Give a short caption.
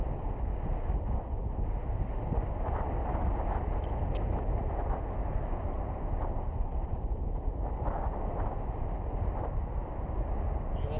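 Airflow buffeting a selfie-stick action camera's microphone during a tandem paraglider flight: a loud, steady rumbling wind noise.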